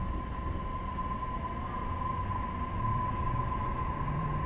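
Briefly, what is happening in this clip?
E531 series electric train's inverter and traction motors whining over steady running noise.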